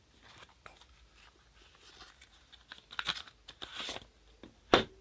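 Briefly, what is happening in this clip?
Cardboard box being opened and handled: scattered scrapes, taps and sharp knocks of cardboard.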